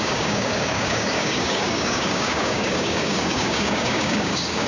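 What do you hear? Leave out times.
Freight train's gondola cars rolling past at close range, a loud steady clatter of wheels on rail with some wheel squeal.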